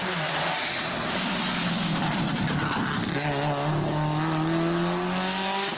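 Rally cars at full throttle: first one car comes up fast with its engine at high revs, then after a cut about three seconds in, a Subaru Impreza rally car's engine note climbs steadily as it accelerates away. The sound cuts off abruptly near the end.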